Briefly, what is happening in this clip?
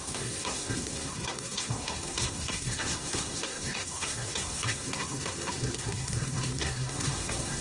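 Shrimp and squid fried rice sizzling on a flat-top griddle while two spatulas scrape and clack against the surface in quick, irregular strokes.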